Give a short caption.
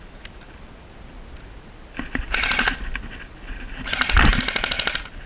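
Airsoft gun fire.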